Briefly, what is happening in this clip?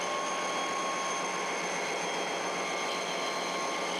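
CSX freight locomotives, road slug 2360 leading, rolling slowly through a curve onto an industrial spur, their wheel flanges squealing in several steady high tones against the rail.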